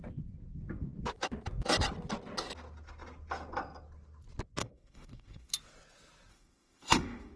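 Hand tools clinking and knocking against the steel of a motor grader while bolts and parts are worked loose, a string of small metallic clicks with two louder knocks near the end.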